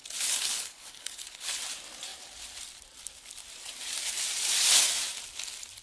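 Dry fallen leaves crunching and rustling in several bursts, under a hunter's footsteps and as a dead buck is hauled upright through the leaf litter by its antlers; the longest, loudest rustle comes about four to five seconds in.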